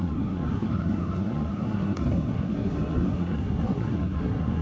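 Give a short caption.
Cabin noise of an Airbus A380 taxiing on its Rolls-Royce Trent 900 engines: a steady low rumble with a thin engine whine that climbs slowly and evenly in pitch throughout.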